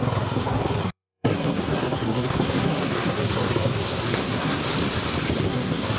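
Small motorbike engine running steadily under riding, with wind noise on the microphone. The sound cuts out briefly about a second in.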